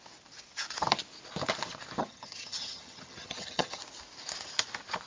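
Paper recipe booklet being handled and its pages turned: a few brief, irregular rustles and soft taps.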